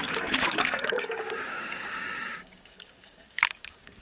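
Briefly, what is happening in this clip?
Scuba diver breathing through a regulator underwater: a fainter hiss on each inhalation.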